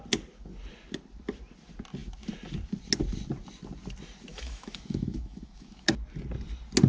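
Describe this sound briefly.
Scattered sharp clicks and knocks with rustling as pliers and hands work on the hose clamps of the fuel feed and return lines at the top of a VW T4's fuel tank.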